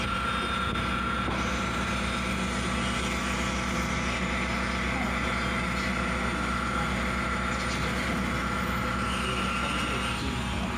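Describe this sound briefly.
Steady hum of a stopped electric train's onboard equipment.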